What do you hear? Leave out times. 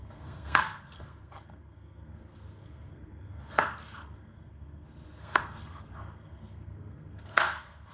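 Kitchen knife slicing through peeled raw potatoes and striking a plastic cutting board.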